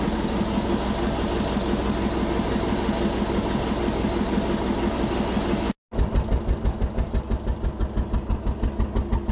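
Listeroid slow-running diesel engine running under a steady generator load on a crude oil and kerosene mix. It is first heard close up as a steady mechanical running sound. After a brief drop to silence about five and a half seconds in, it is heard at its exhaust outlet as even, strong puffs about five a second, a note the owner reckons a fraction fatter, sounding slightly retarded, on this fuel.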